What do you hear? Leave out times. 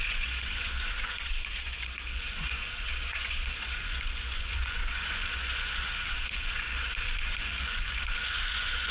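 Mountain bike riding fast down a gravel forest trail: tyres rolling over loose gravel with scattered clicks and rattles from the bike, under a steady low rumble of wind on the microphone.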